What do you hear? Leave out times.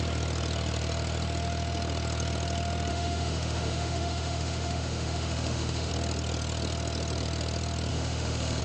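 Fiat 570 DT tractor's diesel engine running steadily under load while pulling a plough through the soil, with a thin steady whine over the low engine hum.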